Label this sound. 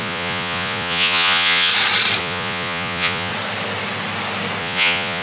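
clicks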